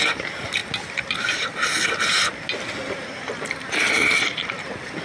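Eating by hand from an enamel plate: fingers mixing rice and scraping against the plate, with short bursts of mouth and eating noise, the last as a handful goes into the mouth about three and a half seconds in.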